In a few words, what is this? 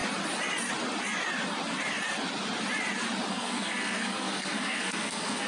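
crow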